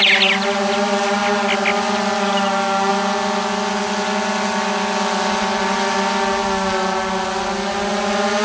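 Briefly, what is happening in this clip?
DJI Phantom quadcopter's rotors whining steadily, the pitch wavering as it manoeuvres.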